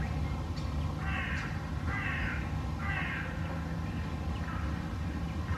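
A crow cawing: three harsh caws about a second apart, then two fainter ones, over a steady low hum.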